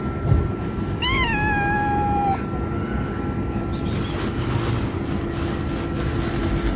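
Stray tabby kitten meowing once, one long call of about a second that rises briefly, then drops and holds its pitch.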